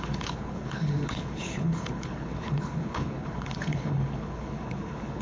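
Scattered plastic clicks and taps from a mechanical keyboard being handled, a keycap pressed back onto its Cherry MX Silver switch, with one sharper knock a little over two and a half seconds in.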